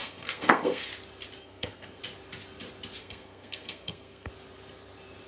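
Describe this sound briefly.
A spoon scraping and pressing a crumbly chocolate mixture on baking paper, with the paper rustling and short, scattered scrapes and taps.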